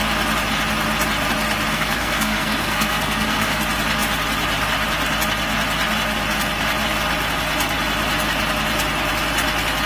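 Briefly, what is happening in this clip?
Small tractor's engine running steadily as it tows a wheel hay rake through dry stubble.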